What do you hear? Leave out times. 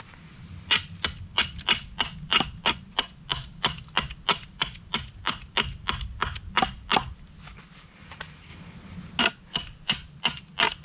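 Estwing hatchet chopping a piece of wood on a stump.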